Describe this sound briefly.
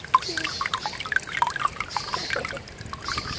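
Water welling up from a hole in a rusty metal plate and spilling over it.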